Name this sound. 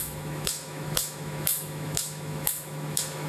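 laser machine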